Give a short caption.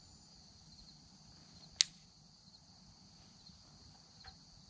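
Crickets chirping in a steady high-pitched chorus, with a few scattered pops and cracks from a newly lit fire.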